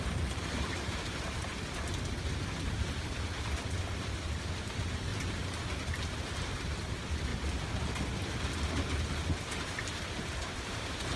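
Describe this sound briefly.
Steady rain falling in a thunderstorm, with scattered drops ticking close by and a low rumble underneath throughout.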